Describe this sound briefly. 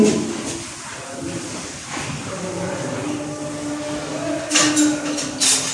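Metal cutlery clinking and scraping against metal dishes.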